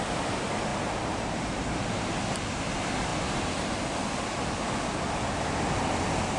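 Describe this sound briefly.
Pacific Ocean surf breaking and washing over a rocky shore.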